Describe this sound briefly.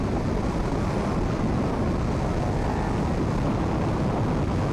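Motorcycle riding at speed, heard from on the bike: a steady, loud rush of wind over the microphone with the engine running underneath.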